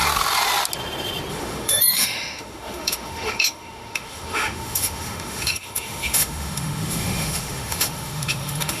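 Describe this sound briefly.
Metal workshop sounds: steel tubes being handled, with scattered clicks and knocks over a low hum.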